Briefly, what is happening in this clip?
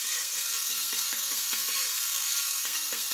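Power drill spinning a wire bore brush in the ABS sensor bore of a steering knuckle, scouring out rust and debris.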